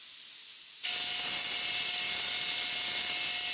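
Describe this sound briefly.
Belt grinder running with a workpiece pressed against the belt at the platen: a steady grinding hiss with a steady whine.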